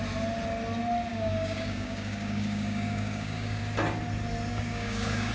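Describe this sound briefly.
Caterpillar 320 GC excavator running.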